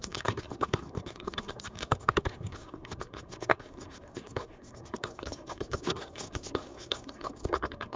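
A spoon mixing bibimbap (rice, vegetables and egg) in a bowl: rapid, irregular clicks and scrapes of the spoon against the bowl as the rice is stirred.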